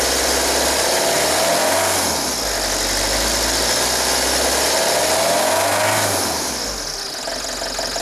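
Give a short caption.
Fiat Ducato 2.5 TDI four-cylinder turbodiesel idling cold at about freezing, a short while after a cold start. Its pitch rises and falls briefly a few times.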